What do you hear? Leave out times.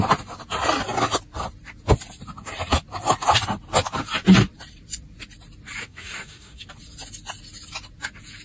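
Hands handling and cutting a paper plate: the card rustles and crunches as curved strips are pressed down and scissors snip through it, with a few sharp clicks.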